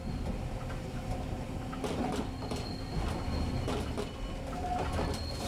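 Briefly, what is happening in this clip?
Keifuku Electric Railroad (Randen) Kitano Line car running on its track, heard from inside the car: a steady rumble and hum with wheels clicking over rail joints, and three brief high squeals from the wheels on the curves.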